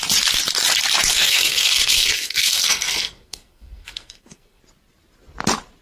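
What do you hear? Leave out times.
Printed plastic wrapper being torn and peeled off a toy-surprise lollipop's plastic ball.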